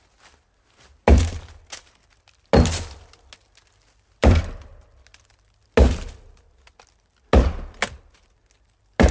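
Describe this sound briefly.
Axe chopping wood.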